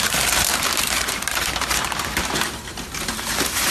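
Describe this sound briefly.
Packing material being unwrapped by hand: paper and plastic wrapping crinkling and rustling in bursts with short pauses.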